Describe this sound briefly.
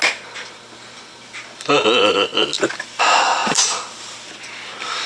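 Pelican-style hard plastic case being turned on a table and its latches snapped open.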